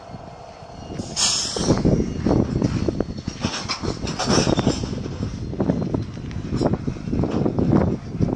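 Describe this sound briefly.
Freight train of hopper cars rolling slowly on the rails during switching.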